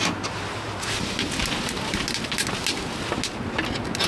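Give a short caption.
Split firewood crackling and popping as it burns in a small metal tent wood stove, with sharp, irregular pops.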